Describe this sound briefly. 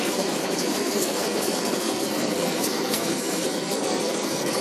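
Steady rush of airflow and engine noise inside a Boeing 737-500 flight deck on short final approach.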